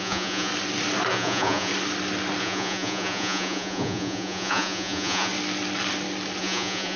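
Boiled noodles and vegetables sizzling in a hot pan while being tossed and stirred with a wooden spatula, with a few light knocks of the spatula against the pan.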